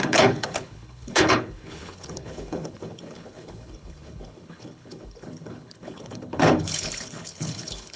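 Plastic cartridge filter housing on a rainwater pump controller being unscrewed by hand: a couple of sharp knocks and scrapes of plastic near the start, then water splashing out as the housing comes free about six and a half seconds in.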